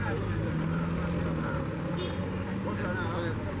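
A motor vehicle's engine running steadily with a low hum, with people's voices talking over it.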